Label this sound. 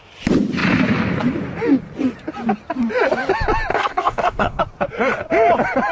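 firework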